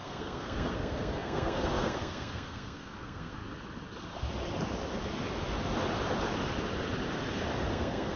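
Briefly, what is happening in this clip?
Surf on a sandy beach.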